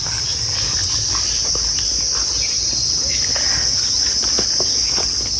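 Steady high-pitched chorus of insects in the field, with a few faint soft ticks scattered through it.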